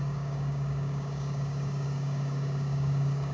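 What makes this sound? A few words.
truck engine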